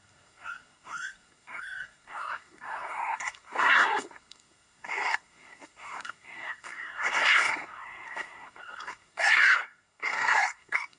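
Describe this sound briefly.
French Bulldog puppy whimpering in a long string of short, high whines.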